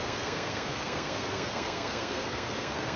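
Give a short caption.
River water rushing and washing against a concrete embankment.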